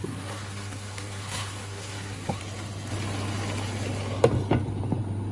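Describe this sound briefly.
Vegetables and sliced sausage sizzling in a frying pan, stirred with a wooden spatula that scrapes and taps the pan, over a steady low hum.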